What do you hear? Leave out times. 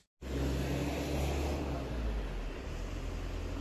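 Glassware and dishes clinking and knocking.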